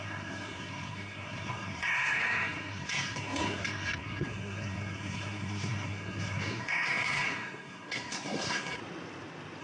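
Metal ladle clinking and scraping against the rim of a metal cooking pot while dry rice is tipped into boiling water, in two clusters of ringing clinks about two and six and a half seconds in. Under them a steady low hum that fades out about six and a half seconds in.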